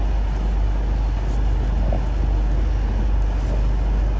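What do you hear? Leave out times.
Steady background rumble and hiss with a strong low hum underneath, unchanging throughout.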